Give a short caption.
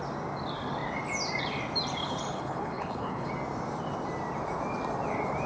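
Suburban outdoor ambience: a steady background hum of distant noise, with birds chirping and calling on and off throughout.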